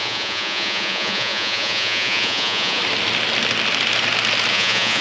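HO-scale model train running on the layout's track, a steady rolling noise of wheels and motor that grows gradually louder as the train comes close and passes.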